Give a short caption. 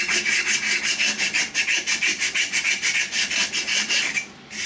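Abrasive cloth rubbed quickly back and forth against camphor laurel wood, sanding down into the saw cuts between the petals of a turned tulip.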